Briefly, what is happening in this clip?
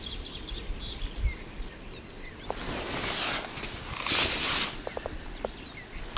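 Small birds chirping and twittering in a steady stream of short, high calls.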